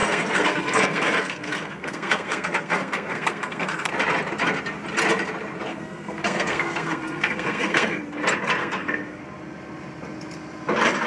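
Cat 315D excavator's ripper tooth grinding and cracking through hard rock: a dense run of scraping, crackling clicks over the steady hum of the machine's diesel engine and hydraulics. The scraping eases off briefly near the end, then picks up again.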